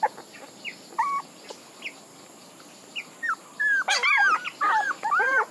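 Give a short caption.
A litter of young puppies whining and whimpering.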